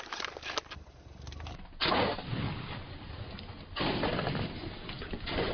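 A car tyre rolls over and crushes full plastic cola bottles on asphalt: crackling, crunching plastic with sharp bursts, in several loud crunches.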